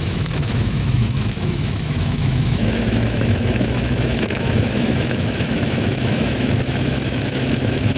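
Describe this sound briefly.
Car driving through heavy rain, heard from inside the cabin: the engine runs steadily under a constant hiss of rain on the windscreen and wet road.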